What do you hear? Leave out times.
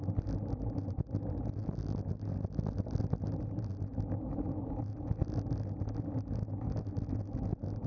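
Steady wind and road noise on a bike-mounted action camera's microphone while riding in a road race, a continuous low rumble with a steady hum in it.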